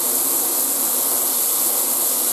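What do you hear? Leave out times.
Mirable shower head spraying a steady stream of fine jets onto a bathtub, a continuous even hiss with no change in strength.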